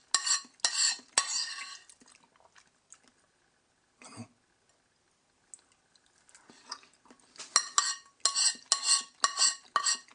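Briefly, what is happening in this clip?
Metal spoon scraping and clinking against a ceramic plate while the pasta is scooped up and the plate is scraped clean. The sound comes in several separate bursts with quiet gaps.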